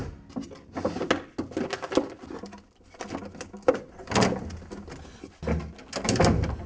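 Wooden desk drawers being pulled open and pushed shut while papers are searched through: a string of knocks, short slides and rustles.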